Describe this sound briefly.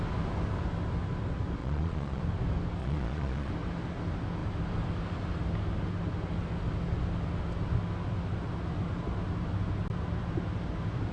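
Outdoor ambience of wind blowing across the microphone over a constant low hum.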